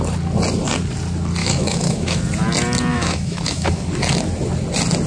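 Zebu-type cows grazing, tearing and cropping grass in short crisp rips, and one cow gives a short moo about two and a half seconds in.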